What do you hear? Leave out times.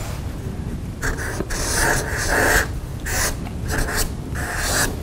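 Felt-tip marker drawn across flip-chart paper in a series of about ten short, faint strokes, writing a word by hand.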